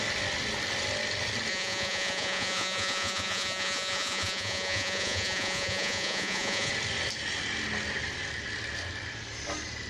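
A small electric power tool, likely the drill used for porting, running steadily with a high whine. It gets quieter about seven and a half seconds in, and the whine sinks slightly near the end as if the motor is slowing.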